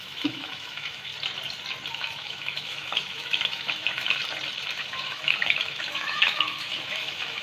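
Fish pieces shallow-frying in hot ghee in a pan: a steady sizzle with frequent small crackles and pops.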